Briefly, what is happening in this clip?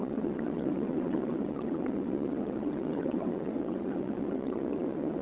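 Steady low gurgling, rushing water sound with faint scattered clicks throughout, like an underwater ambience.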